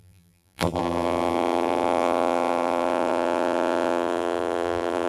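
MEP-803A diesel generator's electric fuel pump buzzing steadily as it primes the fuel system on battery power. The buzz starts abruptly just under a second in.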